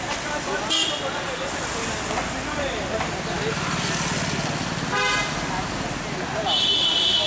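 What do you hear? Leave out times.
A crowd of voices chattering over street traffic, with car horns honking several times.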